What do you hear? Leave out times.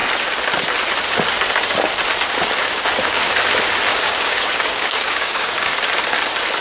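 Steady rain falling, a constant hiss dotted with the ticks of single drops.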